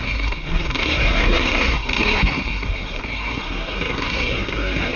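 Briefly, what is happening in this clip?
Dirt bike engine running and revving up and down as the bike picks its way along a rough trail, with a few sharp knocks and clatter from the bike over bumps.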